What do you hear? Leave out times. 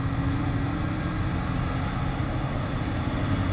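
Heavy tractor-trailer's diesel engine pulling under load up a steep mountain grade, a steady low drone.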